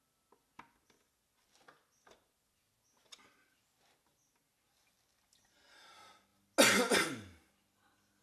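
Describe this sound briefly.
Screwdriver working terminal screws on a rotary phase converter's wiring blocks: scattered light clicks and scrapes of metal on metal.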